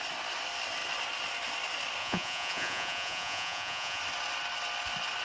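Yaesu G-800 antenna rotator turning under power: a faint, steady mechanical whir, with a single sharp click about two and a half seconds in.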